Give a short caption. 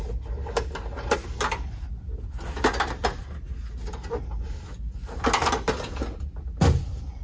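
Clecos being worked into an aluminium rudder's skin with cleco pliers: scattered small metallic clicks and clinks, with the thin aluminium panel being handled.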